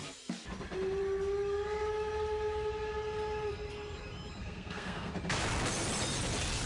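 Steam locomotive's whistle sounding one long steady note over a low rumble, then about five and a half seconds in the loud rush of the train passing close by.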